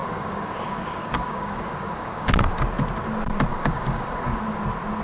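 A few sharp clicks from a computer mouse and keyboard as a spreadsheet formula is entered, the loudest cluster about two seconds in, over a steady low hum and hiss.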